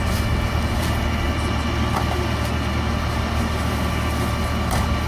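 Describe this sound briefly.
Autocar ACX McNeilus front-loader garbage truck pulling up, its engine note falling as it slows.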